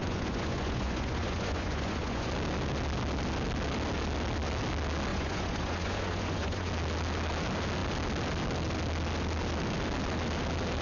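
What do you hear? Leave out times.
Legal Eagle ultralight's engine and propeller running steadily in flight: a very loud, unbroken low drone buried in heavy wind rush on the microphone.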